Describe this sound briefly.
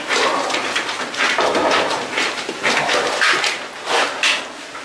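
Gloved hands packing minced meat into open tin cans, one portion per can: irregular soft rustles and light clicks of hands, meat and metal cans.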